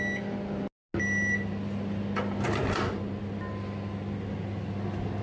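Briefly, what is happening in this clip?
Microwave oven humming steadily.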